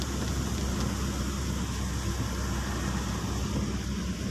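Car driving in heavy rain, heard from inside the cabin: a steady low engine and road drone under an even hiss of rain and wet-tyre spray.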